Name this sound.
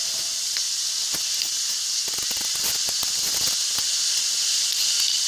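scraping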